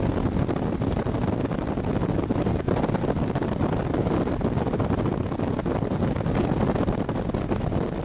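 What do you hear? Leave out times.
Wind rushing over the microphone on a touring motorcycle riding at road speed, with the engine and tyre noise running steadily underneath.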